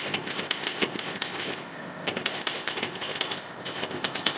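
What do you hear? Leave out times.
Godrej manual typewriter being typed on fast.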